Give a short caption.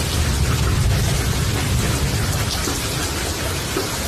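Steady rain pattering on broad leaves, with sharp ticks of single drops now and then.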